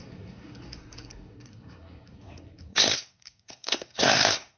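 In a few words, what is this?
wheel fitting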